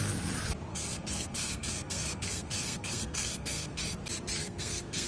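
Aerosol spray-paint can hissing from about half a second in, sprayed in quick short pulses about five times a second while stencilling white lettering onto a tyre sidewall.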